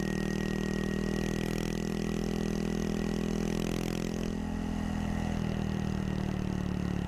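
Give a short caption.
Honda Monkey 125's air-cooled single-cylinder four-stroke engine running under way at steady revs.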